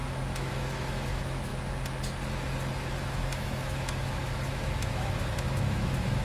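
Steady low hum of pool-hall room noise, with a few faint, sharp clicks scattered through it.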